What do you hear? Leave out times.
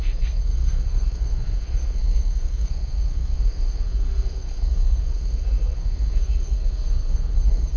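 Steady chorus of insects, a continuous high buzz, over a low steady rumble.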